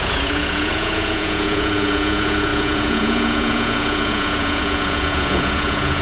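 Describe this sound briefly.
Car engine jump-started from a portable battery pack.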